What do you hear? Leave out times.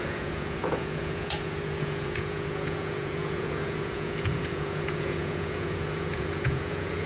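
Steady fan hum, with a handful of sharp clicks and knocks as a RAM module is handled and pressed back into its motherboard slot.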